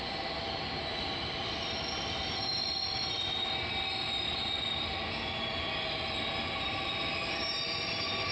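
JR Kyushu 885-series electric multiple unit pulling out of the station and gathering speed past the platform, with a steady rumble. Over the rumble run high whining and squealing tones from its running gear, some creeping up in pitch as it speeds up.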